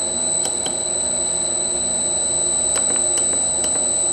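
High-pitched squeal from a 2 hp three-phase motor run by a Huanyang VFD at a low setting of 10 Hz, a steady whine with several fixed tones, the lathe spindle barely turning. A few faint clicks sound among it.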